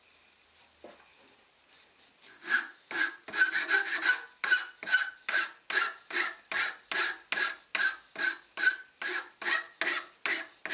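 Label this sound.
file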